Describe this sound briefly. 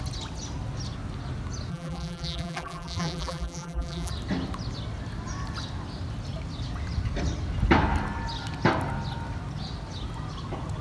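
A crowd of feeding fish churning at the water surface: continuous slapping, sloshing and small splashes over a steady low rumble.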